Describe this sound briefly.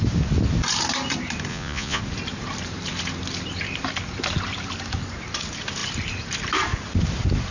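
Stainless-steel plates, tumblers and pots being washed by hand: scattered metallic clinks and clatters as pieces are handled and set down.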